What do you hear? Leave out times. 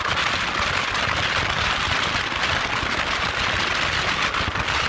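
Wind rushing over the microphone of a motorcycle riding at highway speed. It is a steady, loud rushing noise with a rough, crackly texture.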